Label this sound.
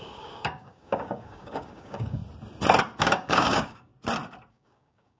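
ratchet wrench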